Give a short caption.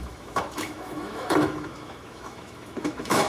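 A drip coffee maker being handled: a few light clicks.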